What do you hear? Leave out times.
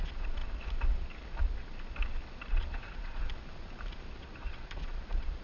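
Mountain bike riding over loose, rocky ground: tyres crunching on gravel and stones and the bike rattling with each bump, over irregular low rumbling thumps on the camera's microphone.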